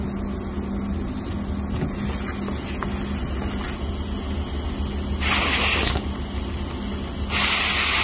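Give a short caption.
Compressed shop air blowing through a small latex-tube air whip on an aluminium wand: two short blasts of hissing air.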